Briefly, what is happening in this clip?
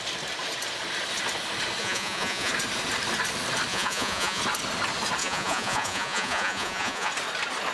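Narrow-gauge freight train behind East Broad Top's Baldwin 2-8-2 Mikado steam locomotive No. 15 passing close: a boxcar and a string of empty steel coal hoppers roll by, their wheels clattering over the rail joints.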